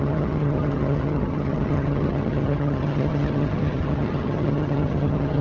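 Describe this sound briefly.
Car cabin noise at highway speed: a steady rumble of tyres and engine.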